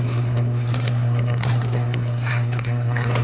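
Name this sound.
skis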